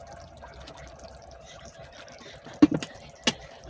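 Thick red chicken stew simmering in a pot, its sauce bubbling with a faint steady hum beneath; three short sharp plops near the end as bubbles burst.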